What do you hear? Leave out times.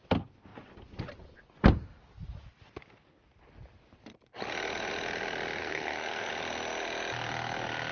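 A few scattered knocks and clunks.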